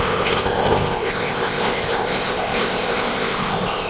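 Electric hand mixer running steadily, its beaters working butter, eggs and sugar into a batter. Near the end the motor slows, its pitch falling.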